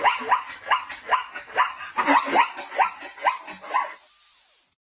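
Zebra calling: a rapid series of short, yelping barks, about four a second, that stops about four seconds in.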